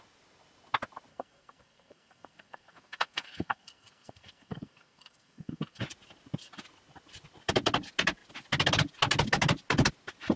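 Spruce boards being handled and knocked together on a workbench: scattered light taps and clunks, then a quick run of louder wooden knocks about seven seconds in as a side panel is fitted onto the shelf board's dowel joints.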